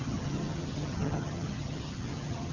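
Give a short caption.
Heavy rain pouring onto a street, a steady hiss.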